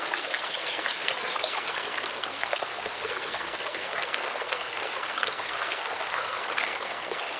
hosingen, small stream in forest
In the forest at a small stream in the morning time.
The sound of the gurgling water and the atmosphere of the dark shady forest with several bird and lush wind sounds.
Hosingen, Luxembourg, 12 September, 19:04